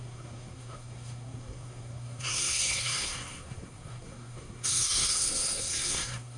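Marker pen drawn across paper, tracing the three sides of a triangle. There are three strokes of a second or so each: the first about two seconds in, the last running on at the end.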